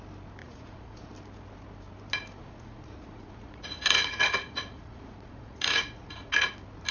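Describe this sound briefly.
Metal spoon clinking and scraping against a glass baking dish while spreading cheese over flatbread.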